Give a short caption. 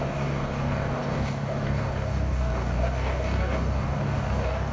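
Forklift engine running steadily at low revs while the forklift drives slowly across gravel.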